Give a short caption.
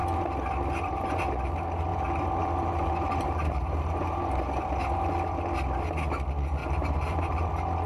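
ATV (quad bike) engine running steadily at riding speed, a constant drone with a heavy low rumble beneath it.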